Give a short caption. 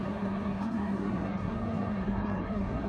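Steady hum of the vertical waste baler's electric motor and hydraulic pump running at idle, with a few light clicks as the bale is tied off.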